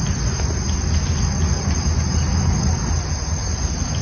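Steady, high-pitched chorus of summer insects buzzing without a break, with a low rumble underneath.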